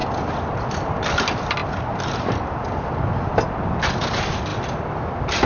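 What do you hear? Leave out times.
Clay S-tiles knocking and clinking against one another as they are handled and stepped on: a scattering of sharp clacks.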